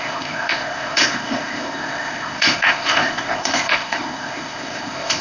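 Metal ladle clinking against the side of an aluminium pressure-cooker pot while a coconut-milk sauce is stirred: about ten sharp, irregular clinks, several bunched together around the middle.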